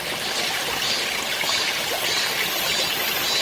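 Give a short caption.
Shallow stream running over rocks: a steady, even rush and trickle of water.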